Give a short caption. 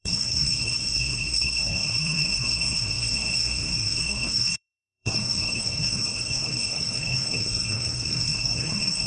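Steady, loud insect chorus droning at two high pitches over a low rumble.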